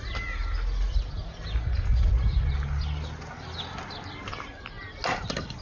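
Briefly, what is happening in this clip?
Small birds chirping faintly throughout, with three sharp knocks.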